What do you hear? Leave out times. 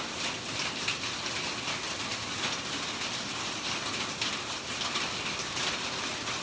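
Hail falling steadily: a dense pattering of many small stones striking the ground and plants.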